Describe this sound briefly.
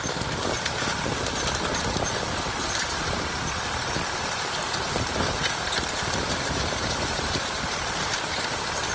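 Tractor's diesel engine running steadily under load while pulling an MF-type mounted disc plough, its discs scraping and crunching through dry, stony soil.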